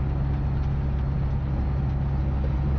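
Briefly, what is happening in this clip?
Semi truck's Detroit Diesel 12.7 engine running at a steady cruise, heard from inside the cab as a constant low drone, with faint scattered rattles.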